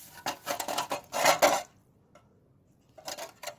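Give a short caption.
Hand scrubbing of a sheet-steel fuel tank stripped of its paint, in quick back-and-forth rasping strokes.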